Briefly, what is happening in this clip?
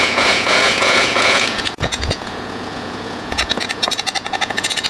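KitchenAid tilt-head stand mixer running, its flat beater working thick cake batter in a steel bowl.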